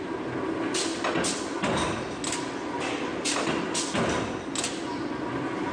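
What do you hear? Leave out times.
Power punch press stamping holes through 1.2 mm mild steel sheet.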